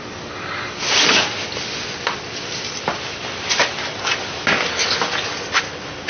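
A handful of light clicks and knocks from handling tools or parts, spread out over several seconds, with a soft swish about a second in.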